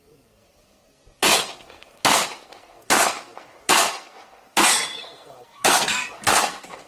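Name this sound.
handgun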